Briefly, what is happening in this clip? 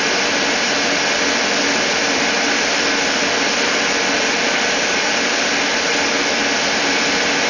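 Kearney & Trecker No. 3CH vertical milling machine running under power, its 7-1/2 HP three-phase motor and gear drive giving a steady hum over a broad hiss.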